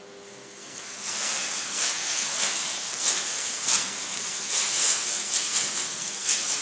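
Shredded paper strips rustling and crinkling as hands dig through and toss a heap of them, an irregular rustle that starts about half a second in.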